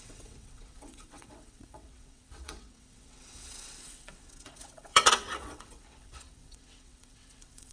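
Small clicks and scrapes of a metal dissecting needle against a glass watch glass as a stained onion peel is picked out of it, with one sharp glassy clink a little over four and a half seconds in.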